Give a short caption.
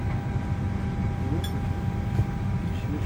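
A few knocks and clanks from a large green steel animal cage being handled.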